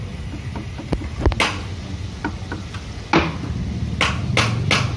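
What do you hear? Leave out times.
Hammer blows on a wooden frame: a few scattered taps early.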